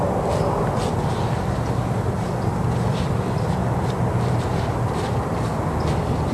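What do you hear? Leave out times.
Soft scraping and scattered light clicks of a hand digging tool cutting a trap bed into wet soil, over a steady low background noise.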